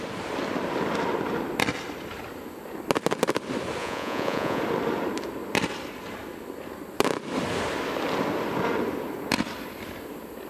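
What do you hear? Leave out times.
A Celtic Fireworks 'Bang Tidy' 40-shot, 30 mm firework cake firing its full sequence.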